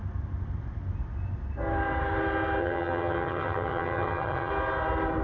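Locomotive air horn, out of sight down the line, sounding one long chord of several steady pitches for about three and a half seconds, starting about two seconds in and cutting off near the end.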